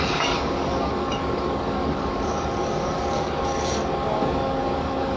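Hyd-Mech automatic band saw running through its bundle-cutting cycle on square steel tubing: a steady mechanical hum with faint steady tones and a couple of light clicks.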